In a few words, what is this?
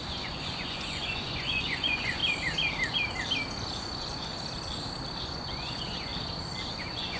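songbird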